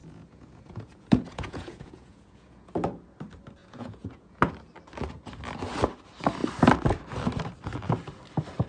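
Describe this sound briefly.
Paper shopping bag rustling and crinkling while cardboard iPhone boxes are handled, with several sharp taps of the boxes on a table.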